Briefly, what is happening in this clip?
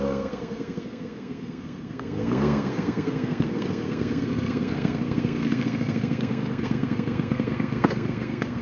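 Small moped scooter engine running as it approaches, its steady hum growing louder.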